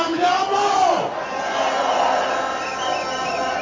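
A man shouting a long drawn-out rally call through a public-address system, which falls away about a second in, and a large crowd shouting and cheering in reply.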